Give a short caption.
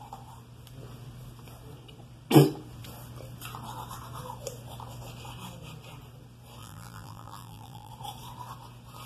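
Teeth being brushed with a manual toothbrush: faint, irregular scrubbing.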